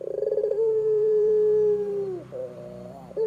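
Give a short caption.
Barbary dove (puter) cooing: four long coos, each opening with a short rolling note.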